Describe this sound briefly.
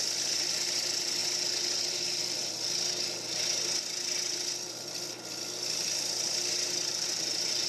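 A wood lathe turning a mahogany bowl while a tool or abrasive works the wood: a steady hiss over a constant hum.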